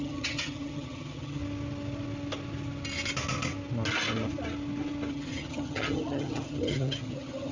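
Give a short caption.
A wire spider strainer and metal utensils scrape and clink against large steel cooking pots as rice is scooped and turned.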